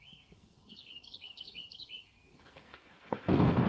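A bird gives a quick series of short rising chirps. About three seconds in, a sudden loud thunderclap breaks out and keeps rumbling.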